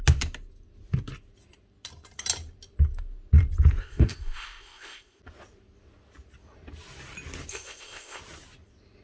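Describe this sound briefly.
Small metal parts of a Bosch GBH 5-38 D rotary hammer clinking and clicking as they are handled and fitted during reassembly.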